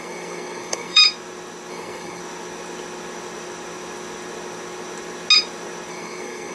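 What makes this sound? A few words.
battery charger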